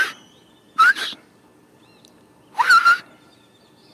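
Three short kissing squeaks made with the lips to call a cat, each a hissy smack with a brief rising squeak, the last the longest. Small birds chirp faintly behind.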